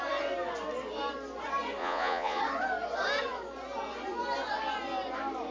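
Many children's voices overlapping, chattering and calling out at once.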